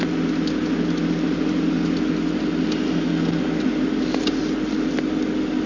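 Steady low hum of an idling vehicle engine, with a few faint ticks over it.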